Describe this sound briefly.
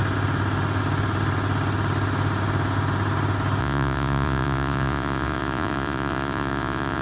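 DMG Mori NLX1500SY CNC lathe running as it machines a fountain pen cap.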